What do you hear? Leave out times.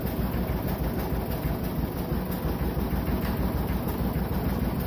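Vintage John Deere two-cylinder tractor engine running with a steady, even pulsing beat.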